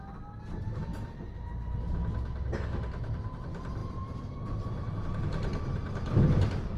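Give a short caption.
Electric traction-motor whine of a MAN Lion's City Hybrid bus, heard from inside the cabin.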